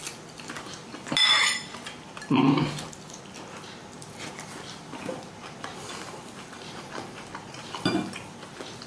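A metal fork clinking against a bowl and plate while eating, with one sharp ringing clink about a second in. Two short wordless voice sounds from the eater follow, one about a second after the clink and another later on.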